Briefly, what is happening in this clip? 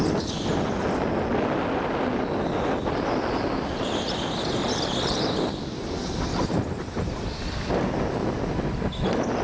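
Onboard sound of a go-kart at race speed on an indoor concrete track: loud, steady drive and tyre noise mixed with wind buffeting on the kart-mounted camera's microphone.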